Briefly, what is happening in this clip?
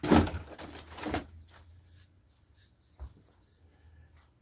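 Handling noise as a pump shotgun is lifted out of its cardboard shipping box: rustling and scraping of cardboard and packing.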